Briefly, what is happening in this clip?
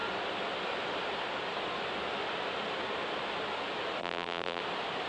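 Small waterfall cascading over rock ledges, a steady rush of falling water that does not change.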